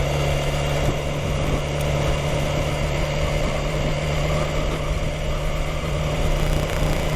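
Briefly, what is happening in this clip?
A 2016 BMW S1000XR motorcycle's inline-four engine idling at a steady pitch.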